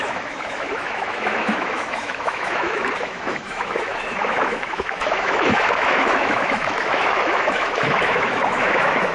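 Water splashing and sloshing around a cow swimming close alongside, loudest about halfway through as its head pushes right up to the camera.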